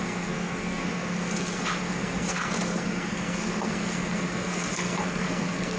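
A steady low mechanical hum, with a few faint, short clicks and light handling noises scattered through the middle.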